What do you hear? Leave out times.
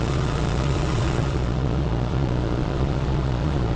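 Helicopter engine and rotor noise running steadily: a strong constant low hum under a dense even rush.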